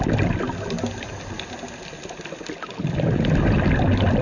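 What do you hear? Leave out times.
Scuba diver breathing through a regulator underwater.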